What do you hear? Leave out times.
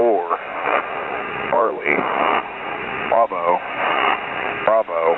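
Shortwave single-sideband radio on the 8992 kHz HFGCS channel.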